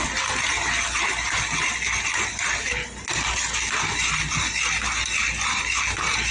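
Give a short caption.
A metal spoon stirring thick gravy in a metal saucepan, scraping continuously against the bottom and sides.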